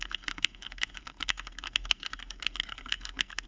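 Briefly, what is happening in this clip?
Fast, continuous typing on a custom mechanical keyboard built with lubed Cherry Retooled Black linear switches on an aluminium plate, with NCR dye-sub keycaps.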